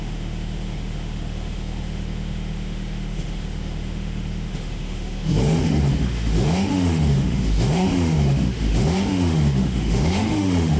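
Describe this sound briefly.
Honda car's exhaust, fitted with a home-made manual valvetronic valve built from a used throttle body, heard at the tailpipe. The engine idles.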